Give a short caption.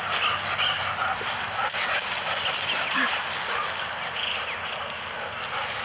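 A dog moving about on a grassy lawn outdoors: many small scattered clicks and rustles over a steady background.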